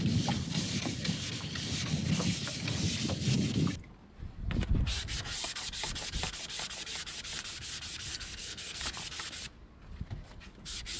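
Hand sanding of the gelcoat on a fiberglass boat transom with sandpaper: quick, even back-and-forth rubbing strokes, with a short pause about nine and a half seconds in.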